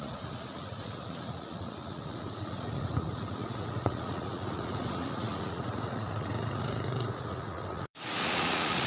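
Floodwater rushing and churning through the gates of a barrage, a steady broad rush with wind buffeting the microphone. It breaks off for an instant about seven and a half seconds in and comes back hissier.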